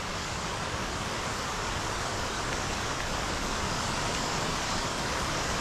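Rushing creek water: a steady hiss that grows slowly louder.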